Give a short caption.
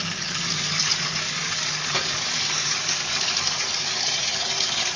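Steady rushing hiss, like running water.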